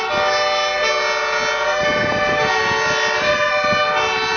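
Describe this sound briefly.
Two-tone sirens of several fire engines and emergency vans sounding together as a convoy drives by, many overlapping tones stepping between high and low pitches.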